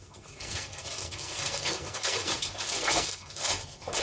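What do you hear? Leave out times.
Clear plastic bag crinkling and rustling as it is handled and opened.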